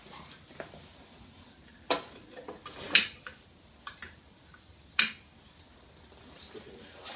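A few sharp metal clinks and knocks as a metal stand bracket is handled and set against a brake lathe, the loudest about three seconds in.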